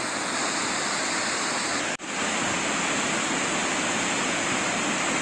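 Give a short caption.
Steady rush of water from a tall cascading waterfall plunging over rock ledges.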